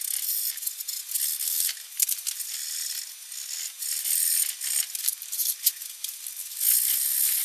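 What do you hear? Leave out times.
Sandpaper rubbed by hand over a cherry hand-saw handle.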